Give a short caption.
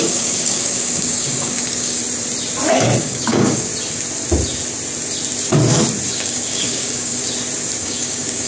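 Kitchen containers and utensils being handled: scattered short knocks and clinks.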